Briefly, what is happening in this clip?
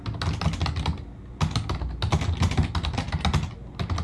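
Fast typing on a computer keyboard.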